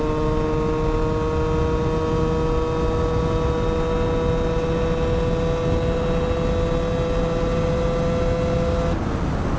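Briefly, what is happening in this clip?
KTM EXC 125's two-stroke single-cylinder engine held at high revs under full throttle, its pitch climbing slowly as the bike gathers speed, over a heavy rush of wind and road noise.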